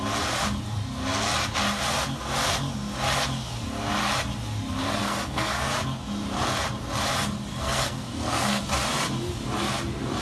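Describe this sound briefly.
Chevrolet Silverado pickup's engine held at high revs through a long burnout, its rear tyres spinning in thick smoke. The engine note stays steady and loud the whole time.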